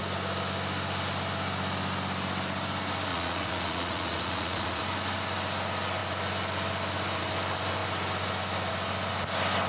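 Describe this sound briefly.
Deutz BF6L914C air-cooled, turbocharged six-cylinder diesel running steadily, with a steady high whine over the engine note.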